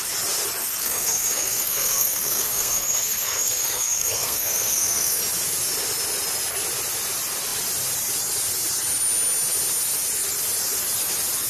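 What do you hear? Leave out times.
Small model jet turbine engine heard up close from on board the RC jet, a loud rushing with a high whine.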